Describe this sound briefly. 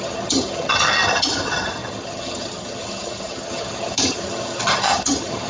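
Metal spatula scraping and knocking against an aluminium wok as chunks of chicken and pork are stirred and turned.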